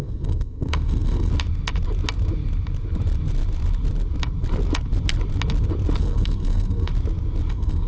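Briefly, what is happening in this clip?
Heavy wind rumble on an action camera mounted on a windsurf rig planing at speed in a force 5–6 wind, peppered with frequent sharp ticks of water and chop slapping the board.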